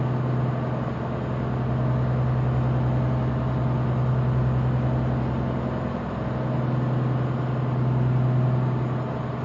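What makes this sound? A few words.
boat engine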